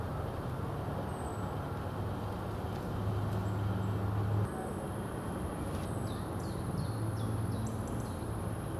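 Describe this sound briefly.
Woodland ambience: a steady low rumble, like distant road traffic.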